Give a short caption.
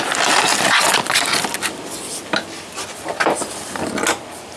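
Scattered clicks, knocks and scrapes of metal tools and starter parts being handled at a workbench, mixed with rubbing from the camera being moved.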